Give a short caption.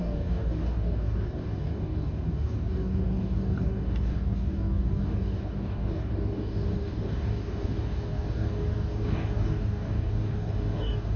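Scania K230UB city bus's diesel engine and drivetrain.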